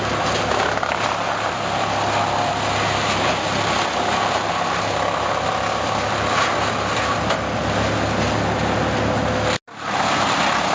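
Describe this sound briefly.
Towable wood chipper running at full speed while whole spruce trees are fed in and shredded: a loud, steady engine din mixed with the noise of branches and needles being chipped.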